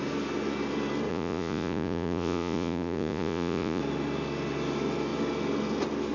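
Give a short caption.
Kubota B2601 compact tractor's three-cylinder diesel engine running steadily while working the front-end loader.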